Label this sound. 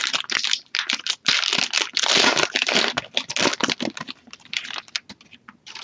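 card pack wrapper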